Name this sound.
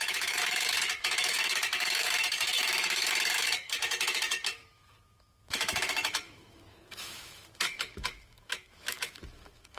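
hand winch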